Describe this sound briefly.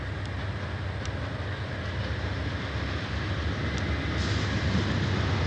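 Freight cars rolling past with steady clickety-clack of wheels over the rail joints.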